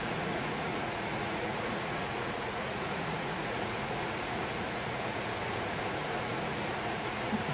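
Steady background hiss with a faint low hum, and no distinct sound event.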